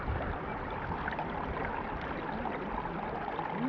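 Steady rushing of river water, an even wash of noise.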